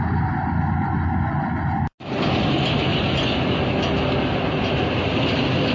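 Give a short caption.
Combine harvester running steadily as it cuts ripe rice: a dense, loud machine noise of engine and turning header reel and cutter bar.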